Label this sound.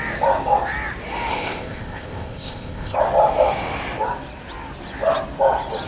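animal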